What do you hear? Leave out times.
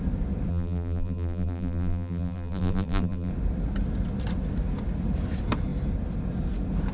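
Steady low engine and road rumble of a car driving slowly, heard from inside the cabin.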